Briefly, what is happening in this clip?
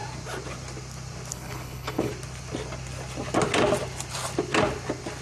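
Scattered metal clinks and knocks from a socket wrench on a long extension in a car engine's spark plug well, with parts being handled under the bonnet.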